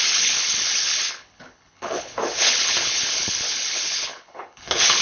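Aluminium pressure cooker whistling three times: loud hissing blasts of steam escaping past its lifting weight valve, the third still going at the end. Three whistles mark the rice as cooked under pressure.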